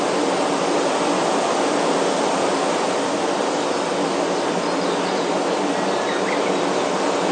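Steady, even rushing noise of outdoor forest ambience, with a couple of faint high chirps past the middle.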